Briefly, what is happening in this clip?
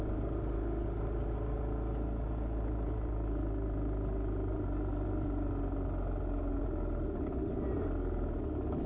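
Royal Enfield motorcycle engine running steadily at road speed, heard from on board the bike, its pitch rising and falling a little through the bends.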